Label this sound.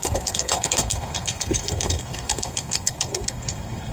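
pigeon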